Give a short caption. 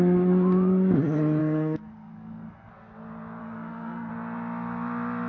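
Rally car engines at full throttle. First a Ford Fiesta rally car accelerates hard with three quick upshifts, its pitch climbing and dropping back each time.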